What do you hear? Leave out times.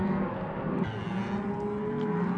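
A herd of beef cows and calves mooing and bawling over one another.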